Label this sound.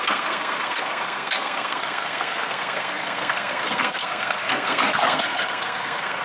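tractor engine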